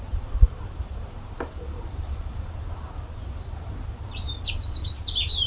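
A small songbird sings a fast, jumbled run of short high chirps and trills, starting a little past halfway. Underneath is a steady low rumble, with a brief low bump near the start.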